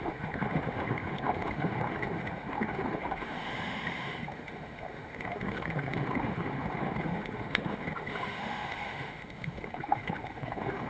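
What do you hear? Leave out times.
Scuba diver breathing on a regulator underwater, heard through a GoPro housing.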